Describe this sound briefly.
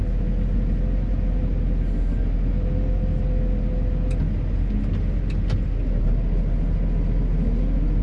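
Case Puma 155 tractor's six-cylinder diesel engine running steadily under load while pulling a seedbed cultivator, heard from inside the cab.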